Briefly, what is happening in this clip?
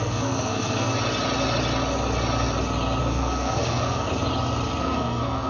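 Electric wheel sharpening machine running with a steady motor hum while a knife blade is worked on its wheels.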